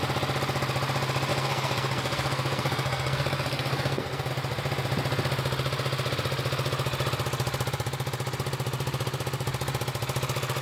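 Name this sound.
motorcycle engine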